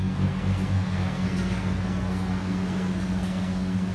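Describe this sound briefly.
Steady low mechanical hum of a running motor, holding two even low tones.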